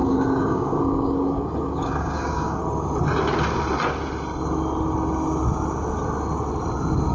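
LiuGong hydraulic excavator's diesel engine running steadily under load as the arm swings and the bucket digs into the dirt, with a few knocks about three seconds in and one sharp knock about four seconds in.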